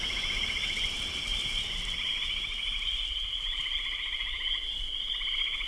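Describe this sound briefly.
Chorus of frogs calling from the lake shore: a dense, steady high trilling.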